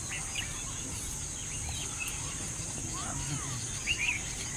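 Steady high-pitched insect chorus, likely crickets, from the pond-side vegetation, with scattered short bird chirps over it.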